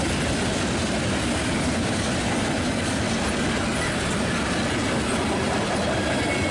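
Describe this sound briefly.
Freight train of tank cars rolling past: a steady, loud rumble and clatter of steel wheels on the rails.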